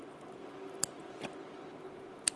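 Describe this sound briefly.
Small fly-tying scissors snipping spun deer hair, trimming it into a ball on the hook. About seven separate sharp snips at irregular intervals, over a faint steady hum.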